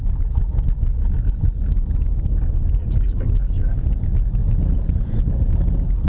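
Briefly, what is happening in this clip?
Inside the cabin of a BMW 325ti Compact, its straight-six engine and tyres on packed snow and ice make a steady low rumble as the car is driven around an ice track.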